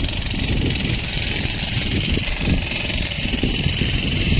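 Construction machinery running steadily at a building site, a loud hissing, rapidly rattling noise over a low rumble.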